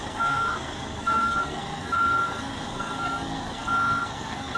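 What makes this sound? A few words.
backup alarm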